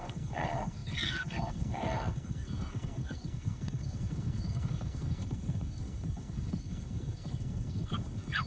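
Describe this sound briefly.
Zebras calling.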